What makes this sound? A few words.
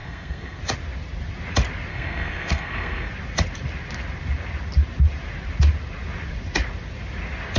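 makeup brush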